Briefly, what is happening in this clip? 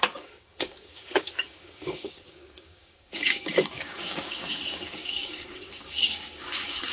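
Pine Plus cleaner poured from a gallon jug onto two porous sponges in a glass bowl, splashing and foaming. It starts as scattered drips and clicks.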